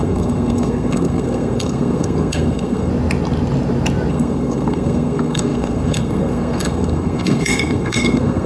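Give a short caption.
A person chewing crispy deep-fried battered pork close to the microphone, with many short, irregular crunches.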